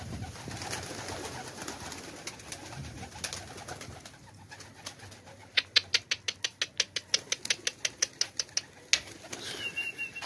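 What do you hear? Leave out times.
Domestic pigeons cooing.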